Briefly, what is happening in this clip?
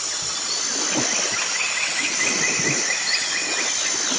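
Rural outdoor ambience: insects chirping in a steady, rapidly pulsing high tone.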